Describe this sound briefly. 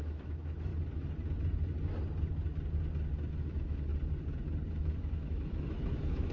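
Light diesel dump truck running as its tipper body is raised.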